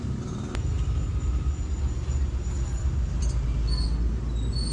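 A loud, low rumble that swells just under a second in, with one sharp click as it starts.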